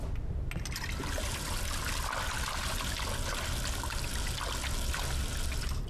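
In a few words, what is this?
water tap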